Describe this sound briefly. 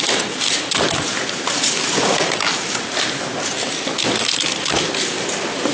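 3x3 plastic puzzle cube being handled, with clusters of quick clicks.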